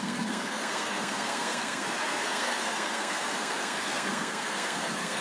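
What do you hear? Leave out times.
Steady rain falling on an umbrella held overhead.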